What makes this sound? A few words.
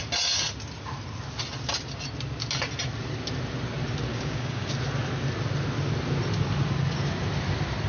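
dishes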